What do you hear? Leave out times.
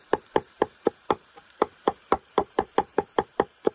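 Forged chef's knife chopping garlic on a wooden cutting board. A few separate heavy knocks come first.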